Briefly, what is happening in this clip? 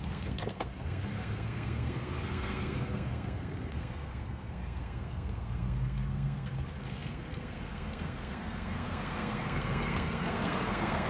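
Turbo diesel pickup truck driving, its engine and road noise a steady low rumble heard from inside the cab.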